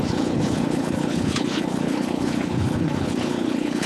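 A steady low hum throughout, with a few faint light clicks.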